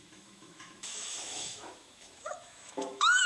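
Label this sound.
puppy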